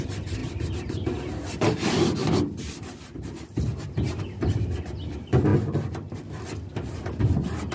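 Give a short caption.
Hands handling and peeling vinyl stickers and their paper backing and rubbing them flat onto a wooden boat wall: a run of crinkles, rubs and small taps over a low steady rumble.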